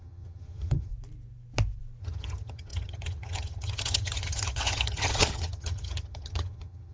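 Foil wrapper of a pack of baseball trading cards crinkling and tearing as it is pulled open, a dense crackling rustle of about four seconds that is loudest near the middle. Two sharp taps come before it, about a half and one and a half seconds in.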